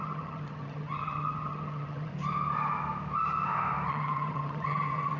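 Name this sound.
dog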